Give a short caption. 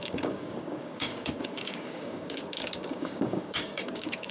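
Torque wrench ratcheting on the AM6 engine's crankcase screws as they are tightened to 12 Nm in a crisscross order: many irregular sharp metallic clicks over a faint steady hum.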